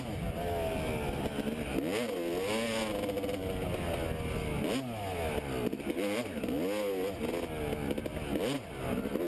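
Yamaha YZ250 two-stroke dirt bike engine revving up and down repeatedly as the throttle is worked on and off along a trail, its pitch rising and falling several times.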